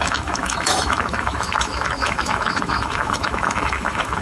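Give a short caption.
Pot of moringa-pod curry at a rolling boil, a steady bubbling and crackling.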